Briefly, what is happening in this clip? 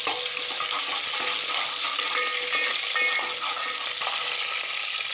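Spices sizzling in hot oil in a metal pot while a spoon stirs them.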